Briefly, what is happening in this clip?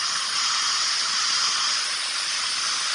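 Small kerosene-fuelled RC model jet turbine running in its housing, a loud steady rushing hiss with a faint high-pitched whine.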